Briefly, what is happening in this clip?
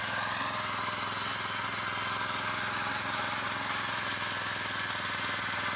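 Petrol walk-behind rotary tiller (mini power tiller) running steadily under load as its tines churn through the soil.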